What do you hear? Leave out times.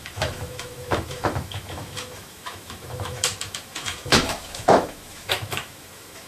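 Stepper-motor pan-tilt rig swinging a string toy.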